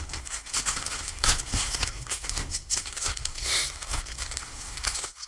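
Clear plastic bag crinkling and rustling as a plastic model-kit sprue inside it is handled, a dense run of small crackles.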